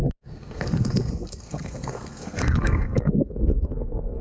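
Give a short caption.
Water sloshing and gurgling over the microphone of a camera held underwater in the sea, with uneven low rumbling.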